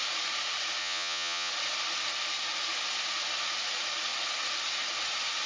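Chopped tomatoes and shallots sizzling steadily in hot oil in a pan as the tomatoes sauté down.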